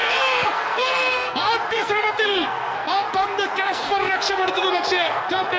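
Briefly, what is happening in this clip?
Excited male football commentary in Malayalam, the voice rising and falling in long shouted calls.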